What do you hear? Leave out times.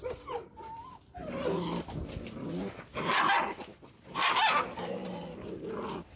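Puppies whining in short cries that rise and fall in pitch.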